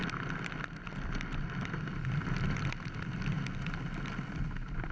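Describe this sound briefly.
Heavy rain pelting a car's windshield and roof while driving, a dense steady patter over low road and tyre noise.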